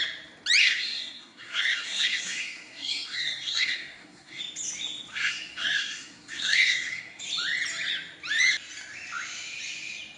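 Several cockatiels calling, a busy stream of short, shrill chirps and squawks, several a second and overlapping.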